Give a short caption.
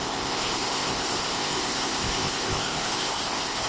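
Steady rushing of large waterfalls on the Genesee River.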